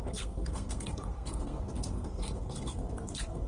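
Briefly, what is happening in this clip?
Close-miked chewing and lip smacking of a person eating rice and fish curry by hand: many small wet clicks scattered throughout, over a steady low hum.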